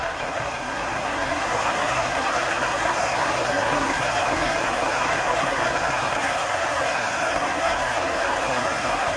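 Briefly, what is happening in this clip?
A semi truck's diesel engine runs steadily while the bulk feed trailer's auger boom is raised and swung over a feed bin.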